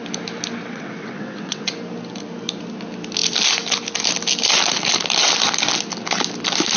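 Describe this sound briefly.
Foil trading-card pack wrapper being torn open and crinkled by hand.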